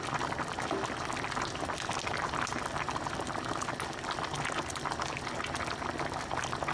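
A pot of chicken cabbage soup at a steady boil, bubbling with frequent small pops, stirred with a plastic ladle.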